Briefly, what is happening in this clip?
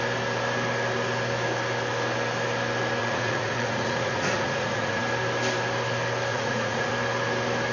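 Steady machine hum with a constant pitched drone and hiss, from the running still and its equipment, broken by a few faint ticks.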